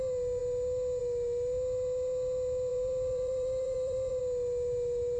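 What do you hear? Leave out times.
Brushless motors and propellers of an iFlight Nazgul5 HD FPV quadcopter whining at a steady pitch in smooth cruising flight, with a low rushing rumble beneath.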